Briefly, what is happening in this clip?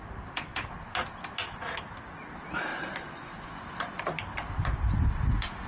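Small metal parts clicking and tapping as they are handled by hand.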